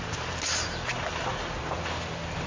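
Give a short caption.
A boxer in gloves shadowboxing on concrete.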